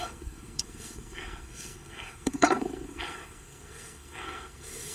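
Close-up eating sounds of crisp fruit: sharp crunchy bites and chewing, with wet mouth smacking and breathy noises. The loudest crunches come just after the start and about halfway through, the second with a short grunt under it.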